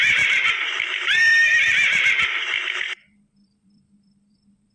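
Horse neighing: two long whinnies, each rising sharply and then wavering, the second beginning a little over a second in. The call stops about three seconds in.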